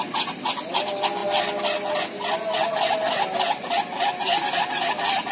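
Bamboo wind propellers (kolecer) spinning in the wind: a humming drone that rises slightly in pitch about a second in, with a fast, even pulse of about six beats a second from the turning blades. A steady high insect drone runs underneath.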